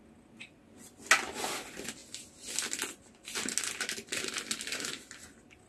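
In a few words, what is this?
plastic bag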